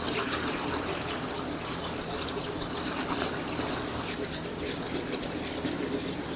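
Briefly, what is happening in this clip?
Submerged plasma cutting torch on a CNC water-table cutter: gas bubbling through the water.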